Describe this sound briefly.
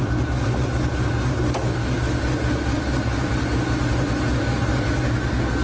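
Cammed Ford Shelby GT500's supercharged V8 idling steadily.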